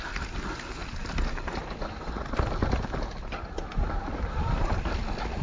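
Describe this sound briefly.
Intense Tazer MX electric mountain bike riding down rough forest singletrack: the tyres roll and rattle over dirt, roots and rocks with constant clattering. Wind noise on the microphone runs through it.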